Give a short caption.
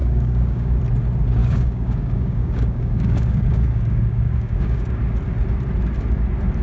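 Alfa Romeo 33's 1351 cc flat-four boxer engine with twin twin-choke carburettors, running on new Bosch spark plugs, heard from inside the cabin while cruising: a steady low engine hum whose tone shifts several times, over road noise and a few light knocks.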